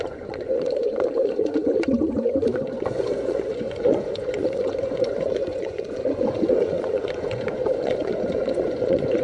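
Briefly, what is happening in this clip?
Muffled underwater rushing and gurgling heard through a submerged camera's housing as swimmers move past.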